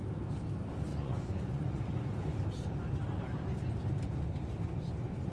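Steady low rumble of a Class 390 Pendolino electric train running at speed, heard inside the passenger saloon.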